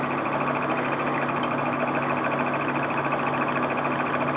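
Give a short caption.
Homemade magnet pulse motor running steadily: the heavy magnet-fitted disc spins between two coils whose contact breakers switch them rapidly, giving an even hum with a fast, fine chatter.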